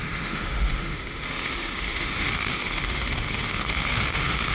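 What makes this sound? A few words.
wind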